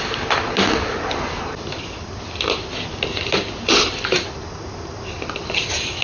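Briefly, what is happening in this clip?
Hand saddle-stitching leather.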